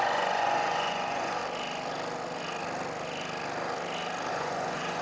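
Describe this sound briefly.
Electric bench scroll saw running, its fine reciprocating blade cutting a profile out of a block of wood.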